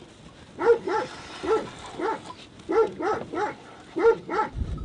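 A dog barking repeatedly: about ten short barks, many in quick pairs, with a low rumble near the end.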